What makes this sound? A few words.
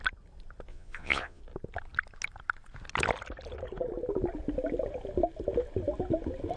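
water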